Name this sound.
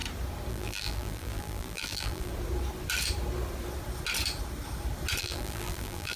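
plastic toy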